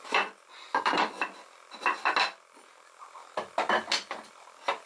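Wooden knocks and clatter as pine frames are set down and shifted against a wooden tabletop and each other, in several quick clusters about a second apart.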